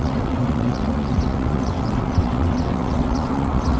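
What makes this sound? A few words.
bird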